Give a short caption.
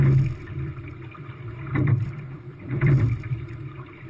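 Quad sculling shell under way at a steady stroke rate.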